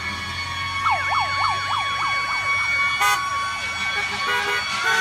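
An emergency-vehicle siren in fast yelp mode, its pitch sweeping up and down about four times a second, starting about a second in over a steady tone and fading after a couple of seconds. Short car-horn honks come about three seconds in and again near the end.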